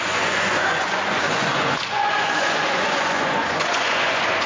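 Ice hockey play: skates scraping on the ice, with several sharp clacks of sticks and puck against the ice and boards over a steady hum of rink noise.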